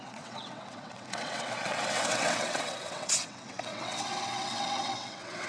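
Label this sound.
gravel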